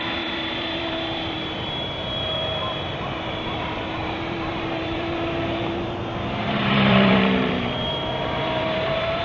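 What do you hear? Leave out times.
Trim X-500 electric radio-controlled helicopter in flight.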